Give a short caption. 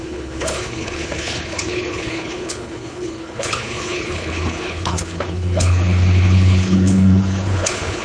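Electric iron bar-twisting machine humming steadily, with scattered sharp metallic clicks.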